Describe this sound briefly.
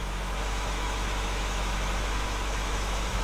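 VW Golf 2's four-cylinder petrol engine, freshly started on a new Weber 32/34 carburettor, running at a steady fast idle on the choke as a cold start.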